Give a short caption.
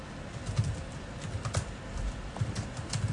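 Computer keyboard being typed on: irregular, quick keystroke clicks in short runs with brief pauses between them.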